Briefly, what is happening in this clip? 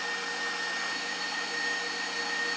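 KitchenAid tilt-head stand mixer running, its wire whisk beating egg whites in a steel bowl toward soft peaks.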